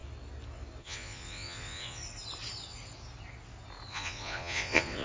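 Outdoor ambience of birds chirping and an insect's steady high-pitched trill, with a few sharp clicks in the last second or so.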